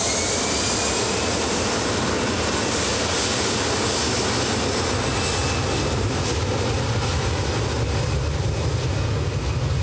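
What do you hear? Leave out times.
Airbus A321-213 airliner's twin CFM56 turbofan engines spooling up to takeoff thrust.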